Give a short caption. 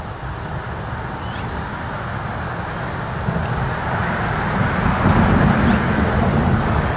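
Diesel locomotive engine running.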